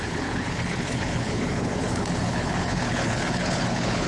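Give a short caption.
Tractor's diesel engine idling steadily, slowly getting a little louder.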